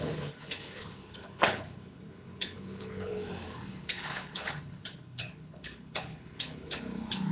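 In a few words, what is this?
hand tools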